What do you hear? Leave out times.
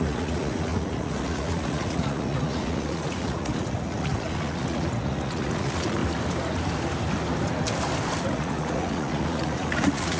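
Steady rush of wind on the microphone and water sloshing around a small boat.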